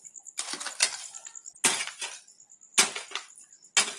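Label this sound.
hoe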